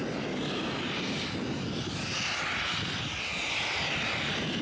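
Small turbojet engines of a Zapata Flyboard Air jet hoverboard in flight: a loud, steady jet noise with a high whine over it that drifts slightly lower in pitch about halfway through.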